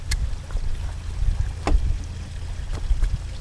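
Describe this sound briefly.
Uneven low outdoor rumble that swells and eases.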